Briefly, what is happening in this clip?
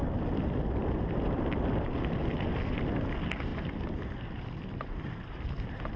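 Wind rushing over an action camera's microphone as a mountain bike rolls along a dirt singletrack trail, with scattered small knocks and rattles.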